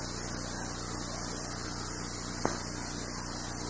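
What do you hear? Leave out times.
Steady low electrical hum with hiss from the recording.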